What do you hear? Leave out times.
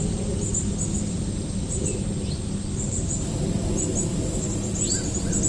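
Outdoor ambience.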